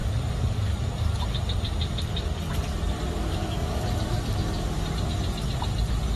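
Trains of rapid, high-pitched pulsing calls from small animals in the vegetation, each lasting a second or two, over a steady low rumble.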